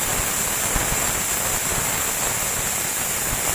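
Stovetop pressure cooker letting off steam through its vent: a steady, loud hiss as the pressure is released before the lid is opened, cutting off suddenly near the end.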